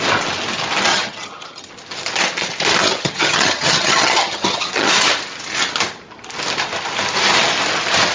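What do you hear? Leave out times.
Clear plastic wrapping crinkling and rustling in irregular bursts as the plastic-wrapped seat of a gaming chair is handled and lifted out of its cardboard box.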